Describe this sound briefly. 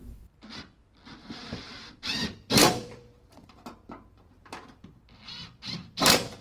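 Hands and a cordless drill working on the underside of a front-load washing machine.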